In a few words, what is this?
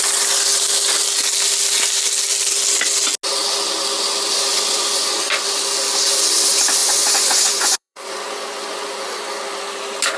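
frying pan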